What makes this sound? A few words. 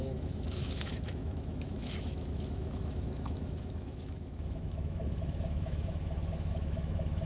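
boat engine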